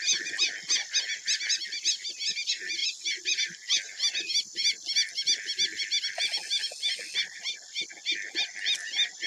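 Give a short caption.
A continuous chorus of rapid, high-pitched pulsing animal calls.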